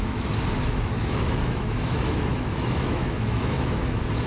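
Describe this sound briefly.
Old grain truck's engine running as the truck is pulled forward.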